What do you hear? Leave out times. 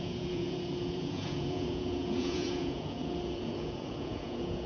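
Steady drone of a Shinano Railway 115-series electric train standing at the platform: its onboard equipment gives a constant hum made of several steady tones.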